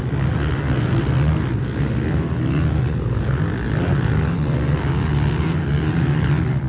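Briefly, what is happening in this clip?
450-class motocross bike engines running under race load, loud and continuous.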